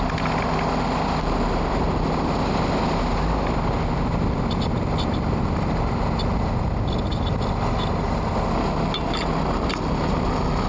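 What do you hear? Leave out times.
Autogyro MTO Sport gyrocopter's engine running steadily as the aircraft taxis, picked up by a camera on the rotor blade.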